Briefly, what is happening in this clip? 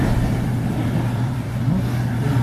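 Grappling in gis on a mat: cloth rustling and scuffing.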